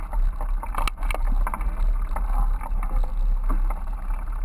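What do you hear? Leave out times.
Bicycle rolling along with a handlebar-mounted GoPro: a steady rumble and wind noise on the microphone, with occasional sharp knocks and rattles from bumps.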